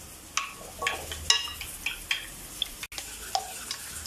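A metal spoon stirring a thick, wet paste in a glass dish, scraping and clinking irregularly against the glass, with a few brief ringing clinks.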